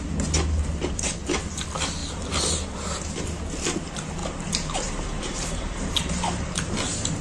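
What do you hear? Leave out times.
Eating sounds: fingers mixing wet rice and pangas fish curry on a plate and mouth chewing.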